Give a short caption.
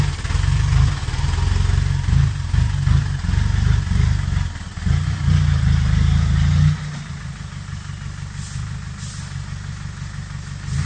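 Six-wheel diesel dump truck's engine running while it manoeuvres on a dirt track, its note swelling and falling with the throttle amid some rattling.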